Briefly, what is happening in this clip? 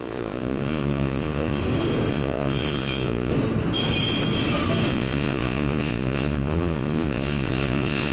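R160B Siemens subway train running through a tunnel, heard from inside the car: a steady loud rumble of wheels on rail.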